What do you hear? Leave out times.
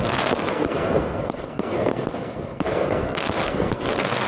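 Consumer firework cake (battery) firing shot after shot, with loud aerial bursts overhead. The firing starts suddenly and goes on as a dense, unbroken run of bangs.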